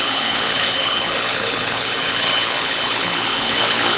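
Radio-controlled scale Robinson R22 helicopter hovering, its rotor and motor running steadily with a high-pitched whine over the rotor noise.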